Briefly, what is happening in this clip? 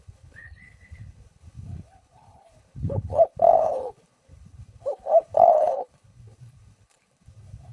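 Spotted dove singing.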